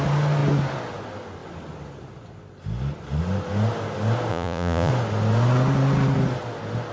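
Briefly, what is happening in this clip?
Land Rover Defender's engine revved hard over and over as the 4x4 claws up out of a deep mud rut with its wheels spinning. The pitch climbs, holds and drops back several times.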